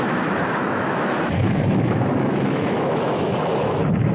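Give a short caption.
Volcanic eruption.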